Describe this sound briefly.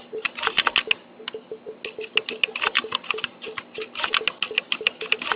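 Keys clicking rapidly, pressed in quick succession to move across an on-screen keyboard and enter letters.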